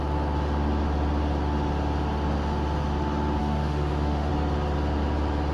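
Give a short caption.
Single-engine light aircraft's engine and propeller droning steadily in flight, heard from inside the cockpit.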